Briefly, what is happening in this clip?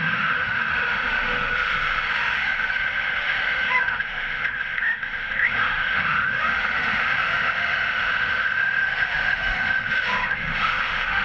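Brushless electric motor and drivetrain of an Arrma Kraton V3 RC truck on 6S power, heard from a camera mounted on the truck.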